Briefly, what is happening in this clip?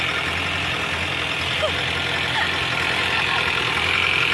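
Old flat-fender jeep's engine running steadily at low revs, a constant low drone.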